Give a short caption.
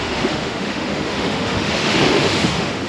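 Wind buffeting the microphone over the rush of sea water around a sailing yacht under way in a heavy swell.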